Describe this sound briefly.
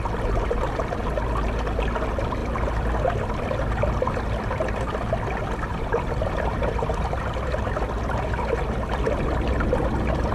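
River water flowing, heard through a camera held underwater in the stream: a steady rush with dense fine crackling and bubbling, and a low rumble underneath.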